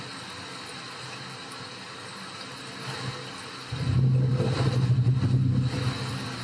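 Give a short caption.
Steady rain hiss.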